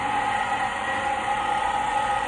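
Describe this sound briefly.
Quadro 197 Comil cone mill running empty, its electric motor and milling impeller giving a steady whine over a constant hum.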